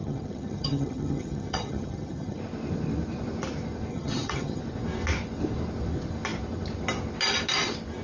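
Metal spoon and fork clinking and scraping against a ceramic plate while serving and eating. There are about ten separate clinks, and the loudest come in a quick cluster about seven and a half seconds in.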